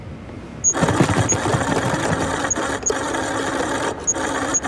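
EcoBot robot's small electric drive motor and wheels running with a rapid mechanical whirr and clatter. It starts about a second in, with a faint high tick about twice a second and a few brief dropouts.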